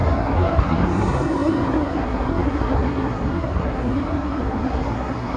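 Running noise heard from inside a moving MTR M-Train (Metro-Cammell) subway car: a steady rumble of wheels on rails with a faint humming tone that drifts slightly lower. The noise grows a little quieter toward the end.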